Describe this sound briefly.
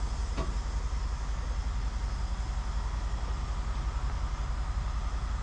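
Heavy diesel engine of a semi tow truck idling, a steady low rumble with fast even pulsing.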